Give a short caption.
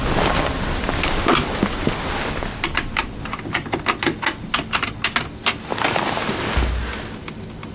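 Buttons on a corded desk telephone's keypad being pressed to dial a number: a quick, irregular run of short plastic clicks.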